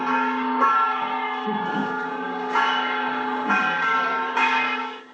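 Soundtrack of a traditional festival recording played back into a lecture room: sustained ringing tones, restruck every second or two, with a dip near the end.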